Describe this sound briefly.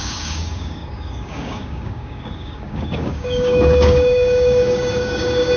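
Sydney Trains Tangara electric train at the platform.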